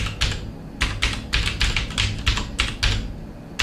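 Typing on a computer keyboard: a quick, uneven run of about fifteen keystrokes, with a short pause near the end.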